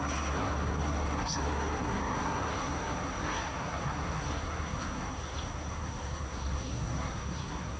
Common house martin - Delichon urbicum
Common house martin (Delichon urbicum) singing. Village life on a Saturday afternoon. Recorded with Zoom H2n (XY, on a tripod, windscreen) from just below the nest.
Varaždinska županija, Hrvatska